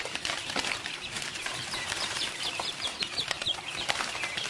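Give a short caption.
Quail chicks fluttering and scrabbling in a cardboard box as they are caught and moved by hand: a continuous dense rustle of small wings and claws on cardboard and newspaper, with many short high chirps throughout.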